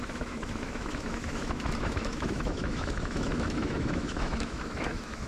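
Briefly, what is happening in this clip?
Mountain bike rolling fast down a rough dirt and gravel trail: tyres crunching over the surface and the bike rattling, with wind rushing over the camera microphone.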